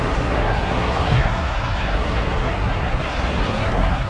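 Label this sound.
wind and waves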